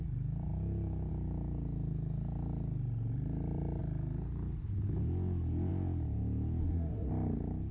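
Motorcycle engine revving, its pitch rising and falling again and again, with quicker up-and-down revs from about halfway through.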